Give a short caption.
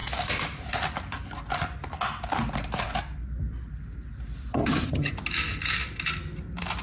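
A toy fuel truck's cardboard-and-plastic window box being opened and its insert pulled apart by hand: irregular clicks, knocks and rustling of packaging.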